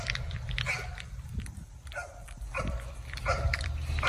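Four-week-old Cane Corso puppies at a raw-food bowl: wet chewing and smacking clicks as a puppy eats, with a few short puppy whines.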